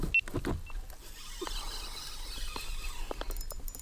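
Fishing reel being cranked to retrieve line.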